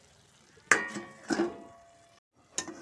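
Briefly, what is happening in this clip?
Metal cookware clattering: clinks and scrapes of a steel lid and spatula against a kadhai, with brief ringing.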